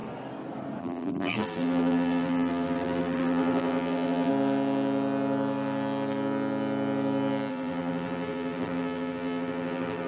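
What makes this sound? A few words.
ship horn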